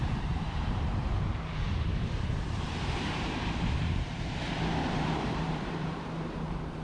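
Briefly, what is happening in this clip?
Small ocean waves breaking and washing up a sandy shore.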